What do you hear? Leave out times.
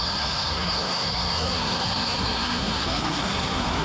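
Class 150 Sprinter diesel multiple unit pulling out, its underfloor diesel engines droning steadily and growing louder as it draws up past.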